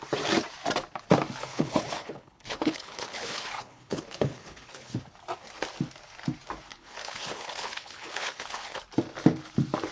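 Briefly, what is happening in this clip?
Cardboard box and plastic packaging handled close up: box flaps opening and scraping, plastic crinkling, and items picked up and set down with frequent sharp taps and rustles.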